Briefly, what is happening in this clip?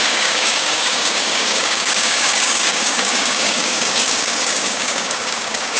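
Bachmann OO-gauge LNER Robinson O4 model locomotive and its slate-loaded wagons running on the track: a steady rattling hiss of small wheels with rapid fine clicks over the rail joints.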